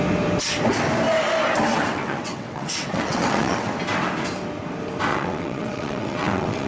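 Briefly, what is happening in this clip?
Steady machinery hum in a forging shop, with scattered sharp metal clanks from tools against the red-hot forging and its die.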